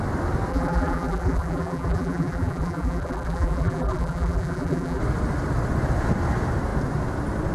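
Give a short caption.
Steady city road traffic: cars passing in a continuous rumble, with the hum of engines rising and falling.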